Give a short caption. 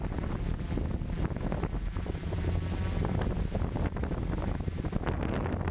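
A 450-size quadcopter's brushless motors and propellers running in flight, heard from the camera it carries, with wind buffeting the microphone. The hum shifts in pitch and strength as the throttle changes.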